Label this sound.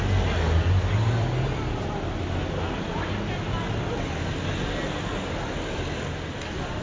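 traffic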